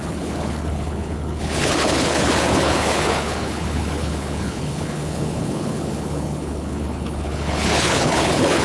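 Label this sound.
sea waves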